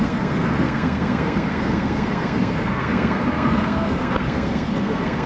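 Steady road and engine noise heard from inside a car cabin at highway speed: a continuous low rumble of tyres and engine.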